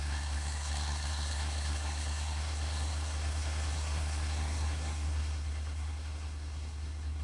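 1985 Corvette's 5.7-litre tuned-port-injected V8 with a Billy Boat exhaust, idling steadily just after a cold start.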